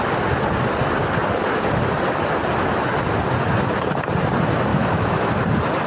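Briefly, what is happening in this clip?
Swift river water rushing over large boulders: a loud, steady roar.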